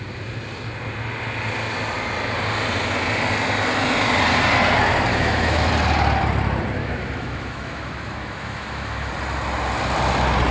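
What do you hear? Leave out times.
Classic cars and vans driving past one after another, engine and tyre noise swelling and fading with each of several pass-bys.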